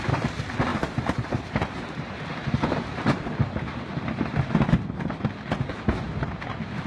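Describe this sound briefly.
A truckload of firecrackers burning and exploding: a dense, continuous crackle of small bangs.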